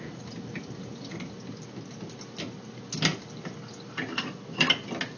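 Water draining from an opened sink drain pipe into a pot: a faint steady trickle, with a few drips and splashes about three seconds in and several more near the end.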